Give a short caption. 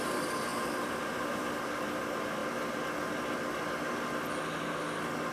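Emco Maximat V13 lathe running steadily with a hum and several held tones while a 31/64-inch twist drill in the tailstock bores into the spinning workpiece.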